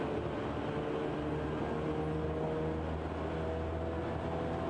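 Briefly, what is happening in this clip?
Tokyu 8500 series electric train accelerating away from a station, heard from inside the car.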